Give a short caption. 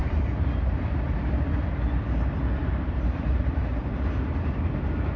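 Freight train rolling past.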